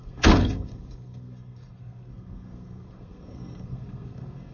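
Driver's door of a 1981 VW Rabbit pickup slammed shut once about half a second in, followed by a steady low hum.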